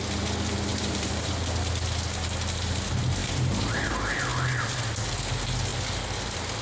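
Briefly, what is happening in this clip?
Steady rain falling on pine branches, an even hiss with fine drip ticks.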